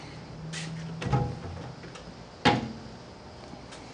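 Steel cook-chamber lid of a Mill Scale 94-gallon offset smoker being handled: a low tone and a knock about a second in, then one sharp metal clang with a short ring about two-thirds of the way through, the loudest sound, as the lid shuts.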